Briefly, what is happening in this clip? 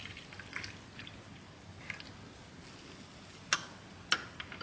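A drink poured into a glass mug.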